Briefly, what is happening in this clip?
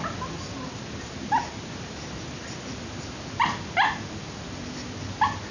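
Boxer puppy barking and yipping in its sleep while dreaming: five short calls.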